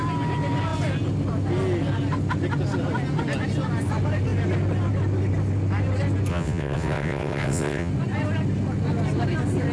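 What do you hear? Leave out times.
Turboprop airliner's propeller engines droning steadily in the cabin: a loud, even, deep hum with a strong low tone.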